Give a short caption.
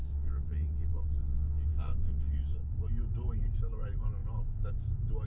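Cabin noise inside a mid-2000s Audi hatchback.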